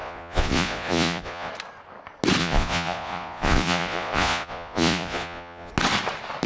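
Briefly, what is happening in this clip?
Irregular gunfire.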